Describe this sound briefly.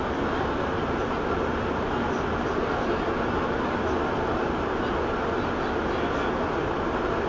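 Alstom MPM 76 rubber-tyred metro train running at a steady speed: a constant, even rumble of its running gear and tyres.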